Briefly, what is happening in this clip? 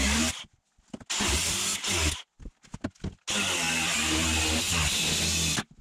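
Cordless angle grinder cutting through the bus's metal body panel, run in starts and stops.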